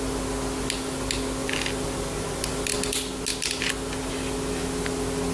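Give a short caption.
Small scattered clicks and scratches from a hand-held hot glue gun being triggered and a paper cone being turned, over a faint steady hum.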